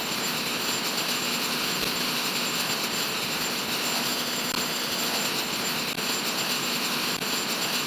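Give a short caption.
Steady jet aircraft engine noise: an even rush with a thin, high steady whine.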